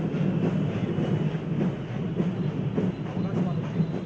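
A man's voice buried under loud, steady rumbling background noise.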